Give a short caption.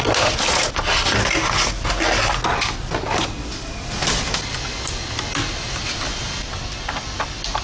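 Scattered clicks and knocks from a Dareu EK868 low-profile mechanical keyboard being handled.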